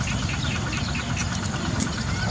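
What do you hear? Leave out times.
Outdoor ambience.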